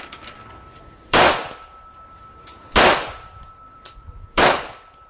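Smith & Wesson M&P45 pistol firing .45 ACP rounds at a steady pace, about one shot every second and a half: three shots, with a fourth right at the end, each with a short echo. Fainter sharp clicks fall between the shots.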